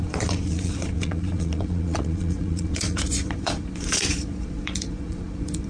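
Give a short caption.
Paper pull tabs being torn off the seal of an Apple Pencil box, with short rustles and a few sharp cracks of paper and cardboard.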